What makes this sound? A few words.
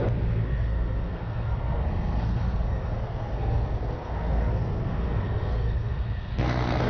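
helicopter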